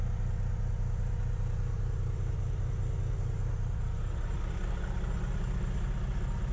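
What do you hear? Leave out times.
Volvo VNL semi-truck's diesel engine idling close by, a steady low rumble.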